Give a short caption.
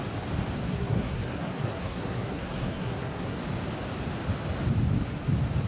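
Waterfall.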